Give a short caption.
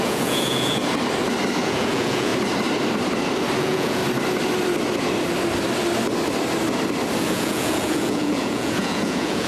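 JR West 283 series limited express electric train pulling into a station platform. Its wheels run over the rail joints with short high squeals, and a low hum falls slowly in pitch as it slows.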